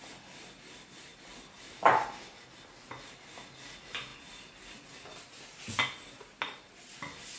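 Steel rolling pin with wooden handles rolling out thin dough on a countertop: a soft steady rub, with several sharp knocks of the pin on the counter, the loudest about one and a half seconds in.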